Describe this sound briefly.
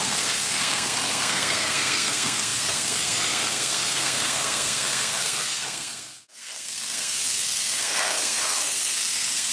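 Compressed air blowing from an air-hose nozzle, a loud steady hiss, as it blasts chaff and seed out of a combine harvester's grain auger troughs, concave and threshing cylinder during a cleanout.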